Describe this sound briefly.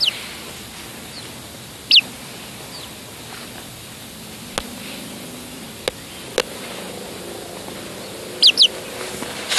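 Young chickens peeping with short, high chirps that fall in pitch, singly and in pairs.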